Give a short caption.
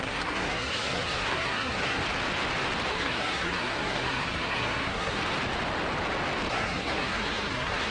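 A Yamaha XT600E motorcycle cruising at a steady road speed. Loud, constant wind rush on the microphone sits over the drone of its single-cylinder engine and the tyre noise.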